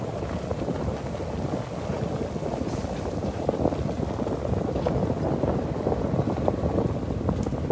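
Utility cart driving along a dirt path, a steady rough rumble with many small rattling clicks, mixed with wind buffeting the microphone.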